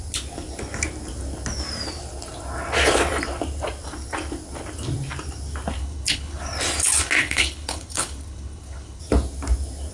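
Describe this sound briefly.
Close-up eating sounds of a person eating rice and chicken curry by hand: wet, irregular chewing and the squish of fingers mixing rice.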